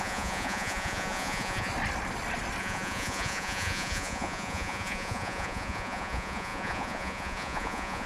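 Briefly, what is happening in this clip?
Water from a garden hose nozzle rushing and churning into a coolant funnel on the radiator, over a Chrysler 3.6 Pentastar V6 running rough with a heavy misfire. The misfire follows severe overheating from a blown heater core hose, which the mechanic fears has damaged the head gasket or cylinder head.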